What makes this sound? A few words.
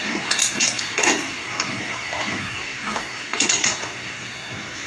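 clinking objects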